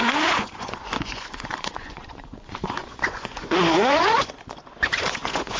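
Tent door zipper being pulled in quick strokes, one right at the start and a longer rising one about three and a half seconds in, with the tent fabric rustling and being handled between them.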